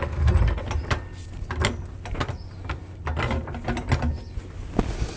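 Hand tools clicking and clanking irregularly on a minivan's front suspension, with a low thump about half a second in and sharper knocks near the end.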